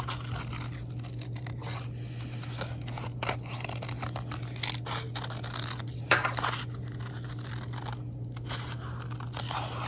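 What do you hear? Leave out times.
Scissors snipping through drawing paper in short, irregular cuts, over a steady low hum.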